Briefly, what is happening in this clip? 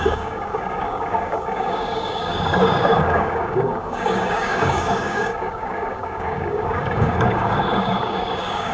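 Underwater recording of a scuba diver breathing through a regulator.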